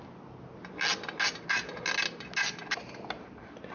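Allen key working the bolts of a motorcycle's air cleaner cover loose: a quick run of about seven sharp metal scraping clicks between about one and three seconds in.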